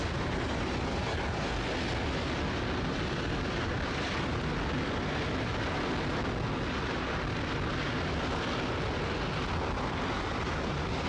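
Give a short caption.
Space Shuttle Main Engine, a liquid-hydrogen/liquid-oxygen rocket engine, firing on a ground test stand: a steady, loud, unbroken roar with occasional crackles.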